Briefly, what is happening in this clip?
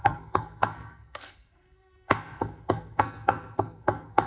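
Steel meat cleaver chopping raw pork on a wooden cutting board, mincing it by hand.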